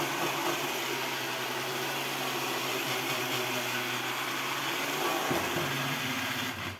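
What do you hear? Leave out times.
Small household blender grinding coarse salt with citric acid into fine lemon salt: a loud, steady motor whir whose pitch shifts a few times as the load changes.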